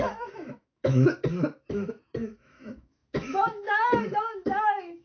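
Wordless voices in short bursts: a woman laughing and a boy groaning in protest, ending in a quick run of high-pitched syllables from about three seconds in.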